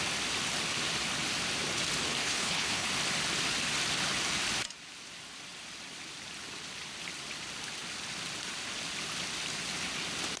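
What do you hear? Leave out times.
Water rushing and trickling through a breach in a beaver dam as it is cleared, a steady hiss with occasional sharp clicks.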